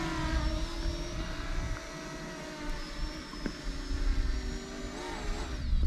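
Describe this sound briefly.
Small electric propeller motors of a radio-controlled eagle model and a Parrot Anafi drone whining overhead, several steady tones that dip and rise in pitch as the aircraft change speed.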